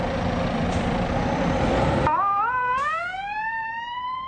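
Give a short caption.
Fire engine's diesel running as it pulls out.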